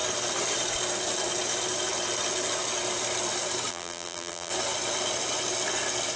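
Aquarium pump running: a steady low hum with a faint hiss of moving water.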